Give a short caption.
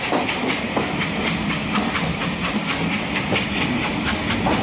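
A steam locomotive running at the head of a passenger train: its exhaust and steam hiss mixed with the clickety-clack of carriage wheels over the rail joints, heard from an open carriage window.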